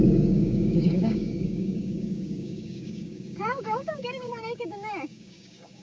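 A low rumble that fades away over the first few seconds, then, about three and a half seconds in, a wavering, pitched vocal sound from a person's voice lasting about a second and a half.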